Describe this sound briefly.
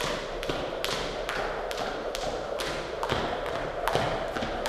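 Jump rope skipping.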